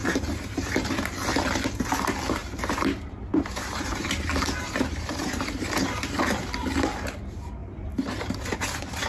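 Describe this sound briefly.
Water pouring from a plastic jug into a plastic bucket of thick liquid-soap mixture as a wooden stick stirs it.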